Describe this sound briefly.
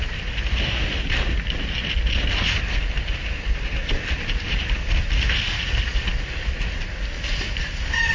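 Wind buffeting the microphone on an open boat deck, with choppy water sloshing against the hull and a few small knocks.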